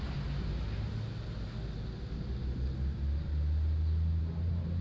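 A motor vehicle engine runs with a low, steady hum. It grows louder about three seconds in, then eases near the end.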